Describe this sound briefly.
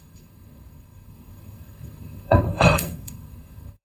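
Sharp clinks of dishes or utensils knocking together.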